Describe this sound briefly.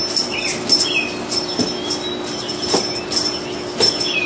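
Kittens playing with a dangling wand toy on carpet: light clicks, rustles and taps from the toy and their paws.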